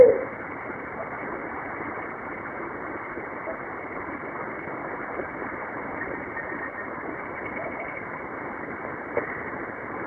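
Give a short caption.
Brown fish owl calling.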